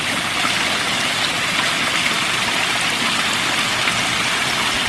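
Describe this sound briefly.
Running water.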